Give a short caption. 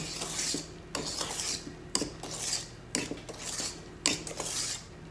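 Wire whisk beating a thick creamy mixture in a stainless steel mixing bowl by hand.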